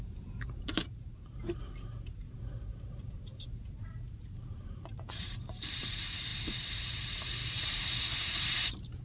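A SuperTech all-purpose parts cleaner aerosol sprays solvent through a pistol muzzle brake to strip out lubricant. It is one continuous hiss of about three seconds that starts about five and a half seconds in, gets louder for its last second and cuts off suddenly. A few faint clicks come before it.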